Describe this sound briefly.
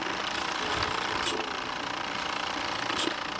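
Small battery aerator pump running steadily, pushing air that bubbles through the dyed water in a minnow bucket, with scattered small clicks and splashes as a hand works in the water.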